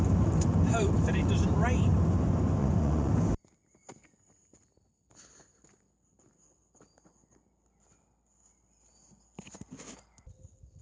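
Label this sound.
van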